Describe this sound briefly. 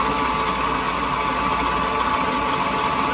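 Wood lathe running steadily with a constant high hum, while a turning chisel shaves a spinning pine blank.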